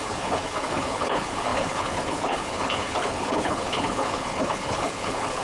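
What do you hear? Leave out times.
Hotpoint NSWM 843C front-loading washing machine turning a wet load during its final rinse: faint swishing with irregular light clicks.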